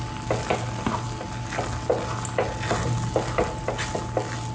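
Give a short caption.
A spatula stirring and scraping a pan of vermicelli upma and grated coconut, with irregular clicks as it knocks against the pan. The water has cooked off and the dish is being stirred dry on the heat.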